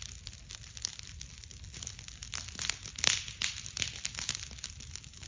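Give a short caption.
Large bonfire of stacked split wood crackling, with frequent sharp pops at irregular intervals over a steady low rumble.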